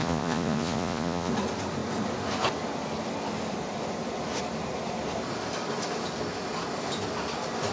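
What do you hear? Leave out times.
Commercial potato peeling machine running: a steady rumbling clatter of potatoes tumbling in its steel drum.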